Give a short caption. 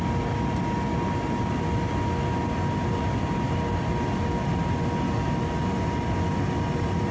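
Steady cabin noise of an airliner descending on approach, heard inside the cabin at a window seat over the wing: an even low rumble of engines and airflow with a faint steady hum above it.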